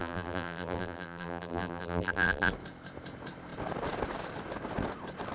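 MZ ETZ 301's single-cylinder two-stroke engine running at low road speed, with a brief loud rattle and squeak about halfway through.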